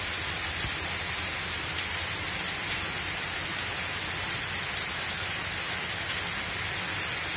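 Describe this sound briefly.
Steady monsoon rain falling on trees and grass: an even hiss with individual drops clicking through it.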